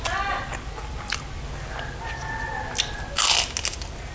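A crisp kerupuk cracker crunching once as it is bitten, about three and a half seconds in, the loudest sound, with a few smaller cracker snaps around it. A cat's meow trails off at the start, and a long steady animal call runs from about two to three seconds in.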